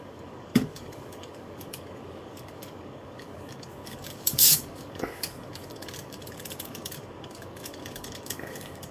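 Hard plastic parts of a robot figure being handled and fitted together: a sharp click about half a second in, a short louder clatter near the middle, then a couple of lighter clicks.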